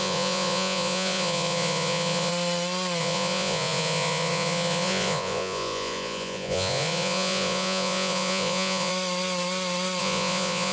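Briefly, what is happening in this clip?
Stihl MS 382 two-stroke chainsaw held at full throttle while ripping a log lengthwise.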